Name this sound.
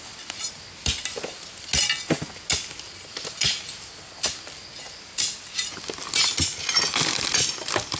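tool strikes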